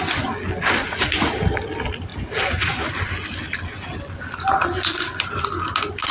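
Snow crab shell cracking and crackling as it is picked apart by hands in crinkling plastic gloves. A few sharper snaps come near the end, as she bites into the crab meat.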